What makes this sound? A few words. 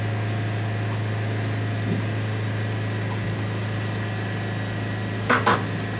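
machine hum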